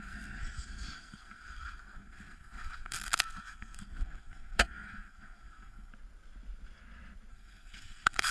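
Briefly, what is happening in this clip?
Wind and snow noise on a GoPro action camera as a snowboard carves through deep powder.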